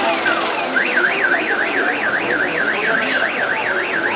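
Car alarm sounding: a few falling chirps, then about a second in a fast rising-and-falling warble, about four cycles a second.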